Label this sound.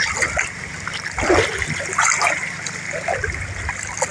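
wading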